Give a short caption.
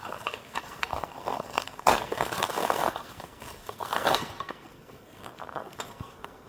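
White foam packaging inserts being lifted out of a box and handled, rubbing and knocking together in irregular small clatters.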